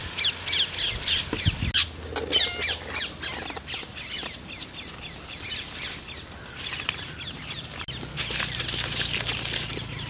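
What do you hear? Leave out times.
Birds calling and chirping, with sharp metal knocks and the hiss and splash of rice being spooned into a pot of boiling water.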